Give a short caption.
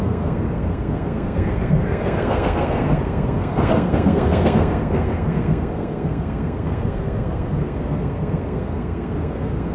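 MBTA Blue Line subway car running along the track, with a steady rumble and wheels clicking over rail joints.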